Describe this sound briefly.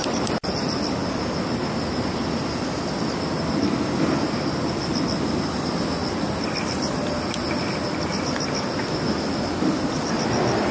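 Insects chirping in a steady, evenly pulsed high trill over a low background hum.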